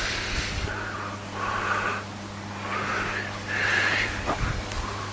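Venturi pool vacuum, driven by a garden hose, sucking water and air as it is drawn over the pool floor. It makes short gurgling, slurping bursts about once a second over a steady low hum.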